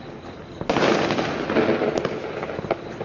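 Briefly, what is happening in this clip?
Aerial fireworks firing in quick succession.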